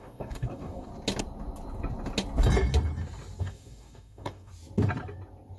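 A refrigerator being handled and its door opened, heard from inside the fridge: a string of clicks, knocks and rattles, with a cluster a little before the middle and one loud clunk about five seconds in.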